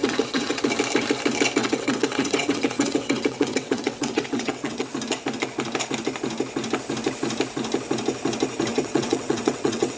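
Märklin 4147/11 live-steam ship's engine running at a slow speed, chugging with a steady, even beat of steam exhaust and mechanism clatter while it drives a small dynamo.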